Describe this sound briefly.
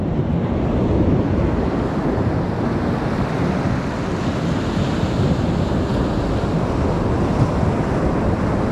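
Ocean surf breaking and washing up the beach, with wind buffeting the microphone.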